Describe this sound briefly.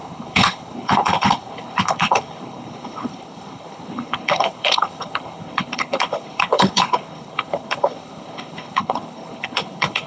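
Keys being typed on a Commodore computer keyboard: irregular clacks, sometimes singly and sometimes in quick runs, as a disk load command is entered.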